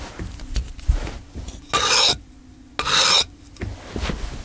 Just someone scraping wood
Scraping, friction